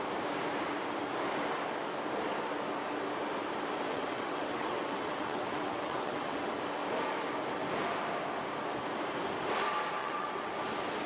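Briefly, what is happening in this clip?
Ring rolling mill rolling a red-hot steel ring: a loud, steady rushing machine noise.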